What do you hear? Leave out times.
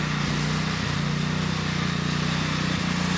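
Sears Craftsman lawn tractor's 14 hp Kohler engine running at a steady, unchanging pitch under throttle.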